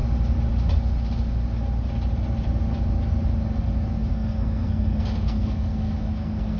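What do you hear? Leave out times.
A Scania N230UD double-decker bus on the move, heard from inside on the upper deck: its five-cylinder diesel engine and the road give a steady low rumble.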